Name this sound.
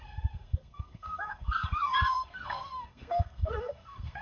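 puppy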